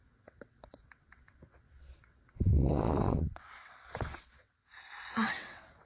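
A person's breath and phone-handling noise close on the microphone: scattered light clicks and rustles, then a loud breath blast on the mic about two seconds in, a sharp click, and a softer exhale near the end.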